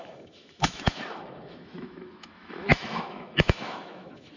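A volley of about six shotgun shots from several guns, uneven in spacing, some in quick pairs, each with a brief echo.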